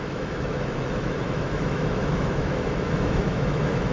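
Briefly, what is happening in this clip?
Steady road and engine noise heard inside a moving car's cabin, slowly getting louder.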